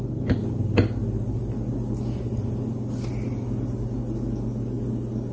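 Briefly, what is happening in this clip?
Metal engine parts clinking and clicking as a piston, wrist pin and connecting rod are handled and fitted together, in scattered short knocks over a steady low hum.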